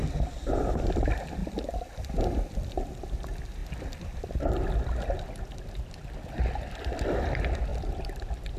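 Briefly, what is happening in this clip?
Muffled underwater sound of water moving around a camera carried by a swimmer.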